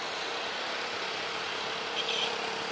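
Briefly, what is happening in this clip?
Cars and motorcycles passing close by, a steady traffic noise with one vehicle's engine tone swelling and fading, over the distant hum of a taxiing Airbus A320 airliner's jet engines.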